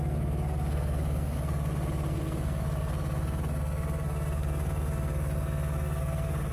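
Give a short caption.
Crane truck's diesel engine running steadily while its loader crane works a hydraulic slab clamp, with higher tones coming and going over the even engine note.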